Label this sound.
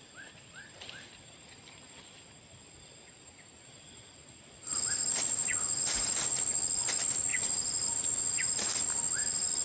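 insects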